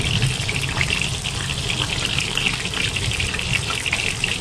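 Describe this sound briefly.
Batter-coated tofu pieces deep-frying in hot oil in a wok: a steady sizzle dotted with fine crackles.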